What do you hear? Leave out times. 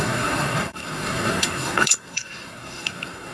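Small steel parts and hand tools clinking and tapping against a steel plate, scattered single clicks over a steady workshop hum.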